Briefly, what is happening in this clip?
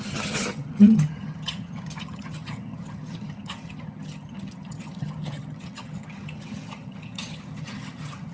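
Someone eating rice: a plastic spoon scrapes and scoops in a styrofoam takeaway box, with chewing and faint scattered clicks.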